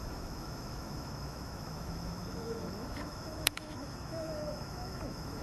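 Evening insect chorus: crickets trilling steadily at a high pitch over a low background rumble, with one sharp click about three and a half seconds in.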